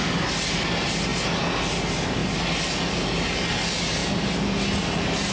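Handheld garment steamer running as its head is passed over a hanging shirt: a steady hiss of steam with a low, even hum beneath it.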